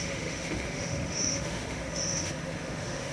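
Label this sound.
insect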